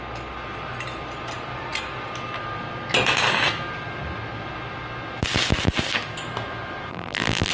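Stick arc welding on stainless steel handrail tubing: three short bursts of crackling, sputtering arc, each about half a second, about three, five and seven seconds in, tacking the freshly leveled post in place. The middle burst is the loudest and most sputtery.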